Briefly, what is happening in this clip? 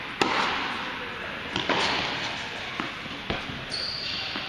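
Tennis rally: a ball struck by rackets and bouncing on a hard court.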